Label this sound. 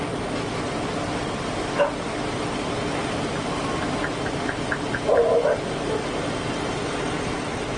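dog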